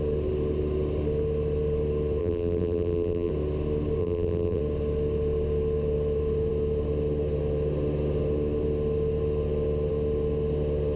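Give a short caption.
Cessna 172M Skyhawk's four-cylinder Lycoming O-320 engine and propeller running steadily at cruise power, heard inside the cabin.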